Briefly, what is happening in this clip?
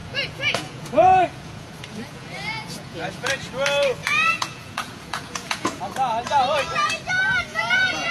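Young players and spectators at a youth baseball game shouting and calling out in high voices.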